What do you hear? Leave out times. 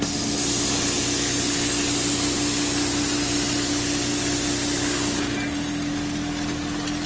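Janilink portable carpet cleaning machine running with a steady motor hum and tone, while the floor wand is worked over carpet.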